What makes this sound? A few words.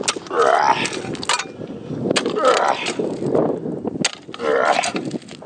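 post-hole digger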